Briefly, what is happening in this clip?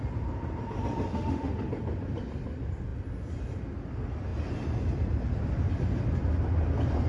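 Double-stack container freight train's well cars rolling past close by: a steady rumble of steel wheels on rail, with repeated clicks as the wheels pass over the track.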